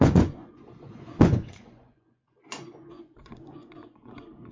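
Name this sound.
handling thumps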